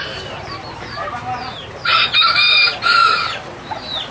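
A Serama rooster crows once, a short, fairly high crow starting about two seconds in and lasting just over a second. Faint short falling chirps sound in the background.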